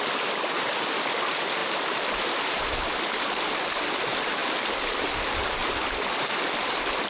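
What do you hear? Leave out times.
A fast stream rushing over rocks, a steady even rush of water.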